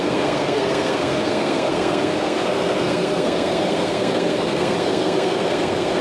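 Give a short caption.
Large inline marine diesel engine of a fireboat running steadily in its engine room: a loud, constant, unchanging machine noise with a steady hum.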